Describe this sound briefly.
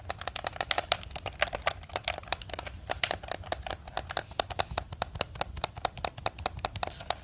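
Close-miked clicking of a Nintendo Switch Pro Controller's buttons and tapping on its plastic shell, a fast, irregular run of clicks like typing.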